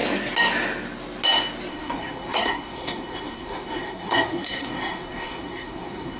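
Metal knife and fork clinking and scraping against a ceramic plate while cutting a pancake, with about six sharp, ringing clinks at irregular intervals.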